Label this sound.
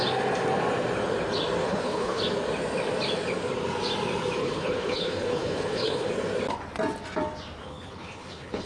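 water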